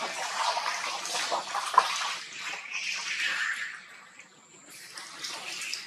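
Young macaques splashing and scrambling through shallow water, in uneven bursts with one sharp slap on the water about two seconds in. The splashing dies down briefly near four and a half seconds in, then picks up again.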